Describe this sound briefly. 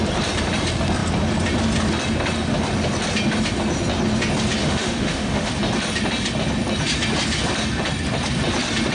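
Passenger train coaches rolling past close by without stopping: a loud, steady running noise of wheels on rail with the clickety-clack of wheels over the rail joints.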